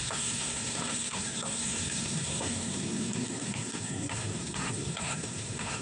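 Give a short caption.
Chopped onion, chilies and tomato sizzling in hot oil in a wok while a spatula stirs them, with frequent sharp clicks and scrapes of the spatula against the pan.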